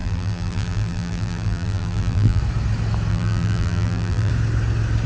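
Steady low rumble of motor traffic, with a single brief knock about halfway through.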